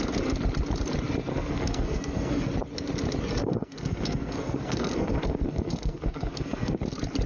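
A Salsa Cassidy full-suspension mountain bike rattling and clattering over a rough trail at speed, with wind buffeting the microphone. Its knocks and chatter come thick and irregular, easing for a moment about two and a half and three and a half seconds in.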